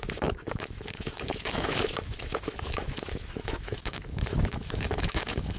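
A dog running through tall dry grass, heard from a camera strapped to its body: a quick, uneven patter of footfalls, with dry stalks rustling and scraping against the camera.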